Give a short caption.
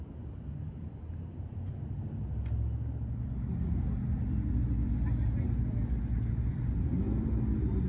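Car engines running: a steady low idle.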